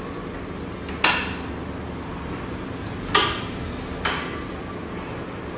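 Three sharp metallic clanks with a short ring, like hand tools knocking against metal: one about a second in, a second, equally loud, about two seconds later, and a softer one just after it, over a steady low hum.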